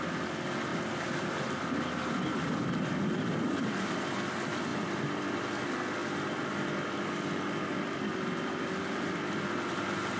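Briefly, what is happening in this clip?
A boat's motor running steadily with a hum that drifts slightly in pitch, over water noise and wind on the microphone.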